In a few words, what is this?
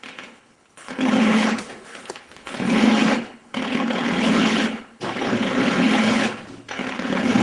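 television static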